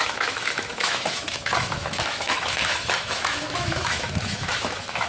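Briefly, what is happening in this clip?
Footsteps walking on a street: an irregular run of short scuffs and crunches.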